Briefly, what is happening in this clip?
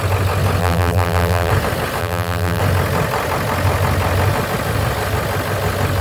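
1996 Ford 4x4 sprayer truck's engine idling steadily, with an even low hum.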